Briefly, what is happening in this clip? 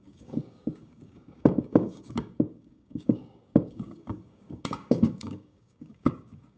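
Steel gearbox parts and tools clinking and knocking in irregular bursts while a sprocket is worked at on a gearbox shaft, without it coming free.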